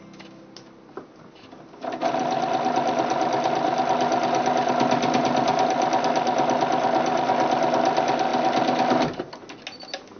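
Home sewing machine stitching steadily at speed, sewing a seam through paper foundation and fabric; it starts about one and a half seconds in, runs for about seven seconds and stops suddenly. A few short clicks follow near the end.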